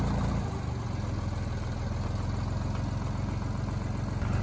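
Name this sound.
tractor engine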